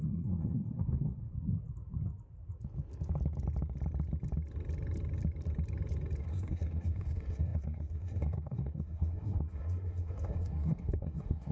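Low steady rumble of a mountain bike's knobby tyres rolling over asphalt, with a quick run of light ticks, about five or six a second, from about three seconds in.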